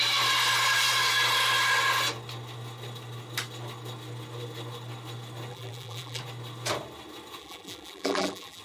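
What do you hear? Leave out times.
Bandsaw cutting dense yellow cedar to rough out a scarf joint. A few knocks and clicks from a clamp and wood block being set come first.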